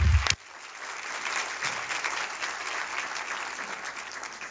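Audience applause after a speech. It opens with loud, close thumps for about half a second, then settles into steady clapping from the hall and stops abruptly near the end.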